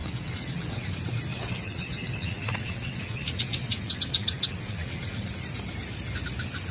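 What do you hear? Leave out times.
Steady high-pitched insect drone from the grass and scrub.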